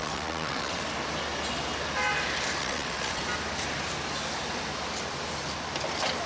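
Steady city road traffic noise with a low hum, a short vehicle horn toot about two seconds in, and a sharp knock near the end.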